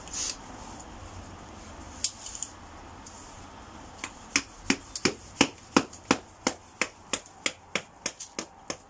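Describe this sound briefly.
Kindling sticks being chopped with a knife: a few scattered sharp cracks.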